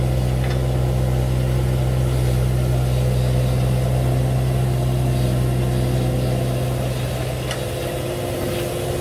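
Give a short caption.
Kubota mini excavator's diesel engine running steadily while the machine works its boom and blade to climb up onto a trailer bed.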